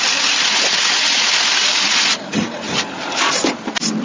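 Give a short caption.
Roasted peanuts being rubbed by hand in a plastic colander to strip their skins.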